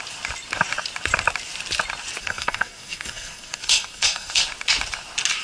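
Footsteps on rock, then a run of sharp clacks and knocks about three and a half seconds in as a wooden screen door is opened and stepped through, followed by a few steps on the porch floor.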